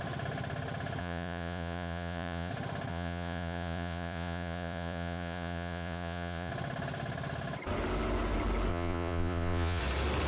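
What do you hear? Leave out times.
Vehicle engine sounds laid over toy vehicles, in several segments with sudden cuts.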